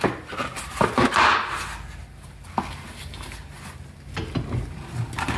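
Wooden vise jaw pads and a cast copper ingot knocking and clattering as they are set into a steel bench vise, the loudest knock about one and a half seconds in. Lighter handling knocks follow near the end.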